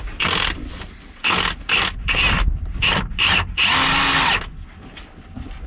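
Cordless power tool spinning a socket in a string of short trigger bursts, then one longer run about three and a half seconds in, working loose the flange bolts of a blown hydraulic hose on an excavator.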